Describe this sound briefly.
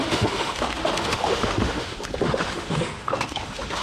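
A small hooked yellowtail kingfish thrashing and splashing at the water's surface.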